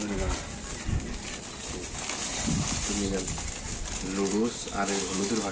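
Pigeons cooing in several short, low phrases, with the crinkle of a plastic bag being handled.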